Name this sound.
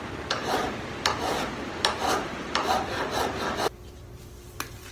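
sandpaper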